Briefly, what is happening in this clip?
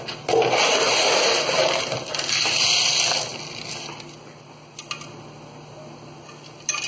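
Bonsai substrate of fine gravel and black earth being scooped up and poured from a cut-off plastic bottle into a plastic pot.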